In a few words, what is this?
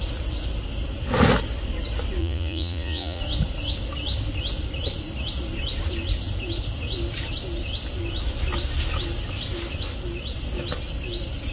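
animal chirps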